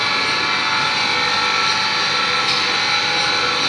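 Steady machine-shop hum with a thin whine, from a running machine motor. Near the end a brief louder sound cuts in.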